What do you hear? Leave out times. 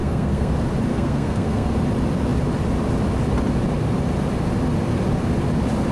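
Inside the cabin of a 2007 Gillig Phantom transit bus cruising at highway speed. Its Cummins ISL diesel engine runs at a steady, low drone over steady road noise.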